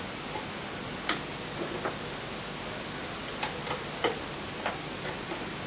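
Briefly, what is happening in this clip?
Scattered faint clicks and taps of a loom hook and rubber bands against the plastic pegs of a loom board, over near silence.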